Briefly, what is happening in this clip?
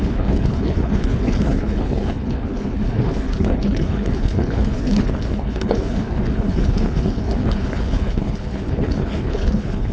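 Wind buffeting the microphone of a camera riding on a road bike at race speed, a steady low rumble mixed with road and tyre noise from the bunch, with scattered light clicks.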